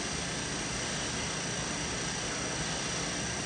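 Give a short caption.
Steady machinery noise of a wiped-film short path distillation unit in operation, its vacuum pumps and wiper-rotor drive running: an even, unbroken hum and rush with a faint high whine.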